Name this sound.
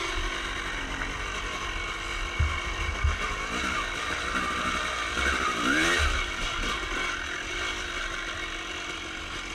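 dirt bike engine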